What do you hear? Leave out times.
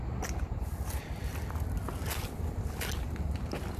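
Wind buffeting the microphone outdoors, a steady low rumble.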